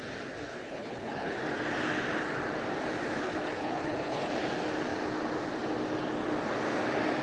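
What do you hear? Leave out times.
The twin J79 turbojets of an F-4EJ Kai Phantom II running as the jet taxis past at speed.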